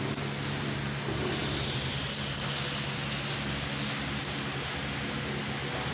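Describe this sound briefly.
A steady low hum with an even background hiss, and a few faint clicks and rustles.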